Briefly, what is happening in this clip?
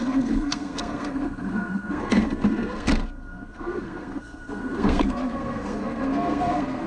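Electric drivetrain of an RC4WD Trail Finder 2 scale RC truck whining, its pitch rising and falling with the throttle, heard from a camera mounted on the truck, with sharp knocks and clatter as the truck goes over rocks and gravel.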